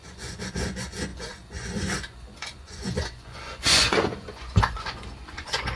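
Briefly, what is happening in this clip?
Small hand file rasping across a key blank clamped in a bench vise, in short, irregular, careful strokes.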